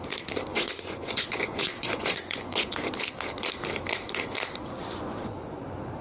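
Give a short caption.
Soft wet sliding and light taps as food is pushed out of a plastic container onto a plate with chopsticks.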